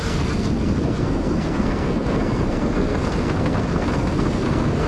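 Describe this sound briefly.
Loud, steady wind buffeting the microphone of a handlebar-mounted camera on a mountain bike rolling down a dirt trail, mixed with the rumble of the tyres on the dirt.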